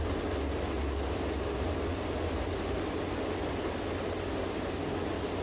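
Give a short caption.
Steady room noise from ceiling fans running, with a low rumble underneath that rises and falls.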